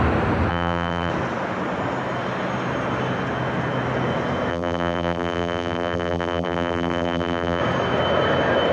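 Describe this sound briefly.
The two General Electric CF6-50 turbofans of an Airbus A300B4 freighter on final approach, growing steadily louder as it comes in low. A high whine rises slightly in pitch.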